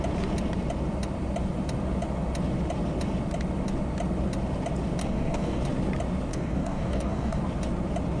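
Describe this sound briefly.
Steady blizzard wind noise with a low vehicle rumble, in three stretches cut together.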